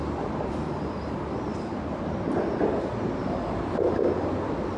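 Steady low rumble of road traffic on the bridge deck overhead, with a few brief, louder mid-pitched sounds about three and four seconds in.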